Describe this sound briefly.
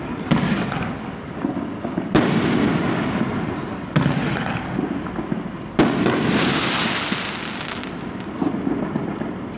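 Dominator Da Vinci 500-gram cake firing its aerial shells.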